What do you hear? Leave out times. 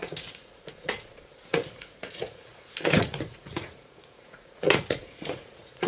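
A person breathing hard and wheezing while exercising.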